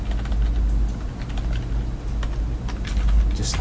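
Typing on a computer keyboard: a fast run of keystrokes, denser and louder near the end, over a steady low hum.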